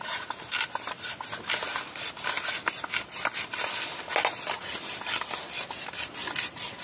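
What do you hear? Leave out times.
Hand screwdriver turning screws into the red plastic housing of a Black&Decker 14.4 V cordless drill, with many small clicks, scratches and rubbing of the plastic case as it is handled.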